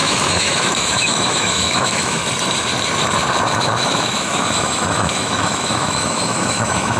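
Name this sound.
model steam locomotive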